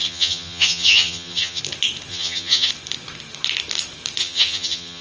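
Dried red chillies and nigella seeds spluttering in hot mustard oil in a kadai, an irregular run of sharp pops and crackles.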